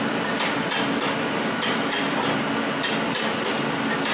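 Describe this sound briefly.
Tachi CNC lathe running with its chuck spinning.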